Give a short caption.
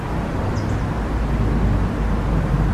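Steady low rumble of distant city traffic, with a few faint, brief bird chirps scattered through it.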